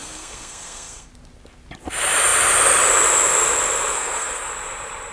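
Slow, audible breathing close to the microphone for a paced breathing exercise: one breath fades away early on, then a louder breath begins with a click about one and a half seconds in and slowly trails off.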